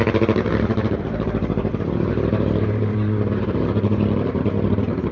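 A motorcycle engine running steadily at idle, with a rapid, even beat of firing pulses that is a little louder in the first second.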